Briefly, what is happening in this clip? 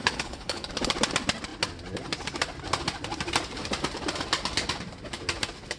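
Pigeon wings flapping, a dense run of rapid, irregular wing claps as young pigeons take off.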